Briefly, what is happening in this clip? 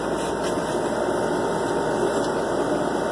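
Steady mechanical noise throughout.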